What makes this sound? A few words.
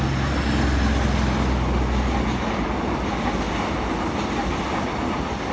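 train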